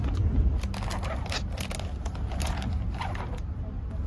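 Plastic wrapping film crinkling and crackling in a run of quick rustles as it is peeled off a boxed meal tray, over the steady low rumble of the train.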